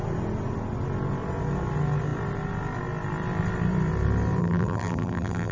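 A motor vehicle engine running steadily nearby, with a short click about four and a half seconds in.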